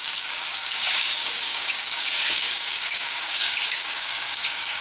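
Batter-coated mushroom pieces deep-frying in hot oil in a kadai: a steady sizzle with many small crackles.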